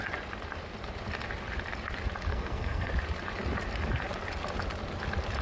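Fat tyres of a Fat Tad recumbent trike rolling over a sandy dirt trail, a steady crunch and crackle of grit under the wheels with a low rumble underneath.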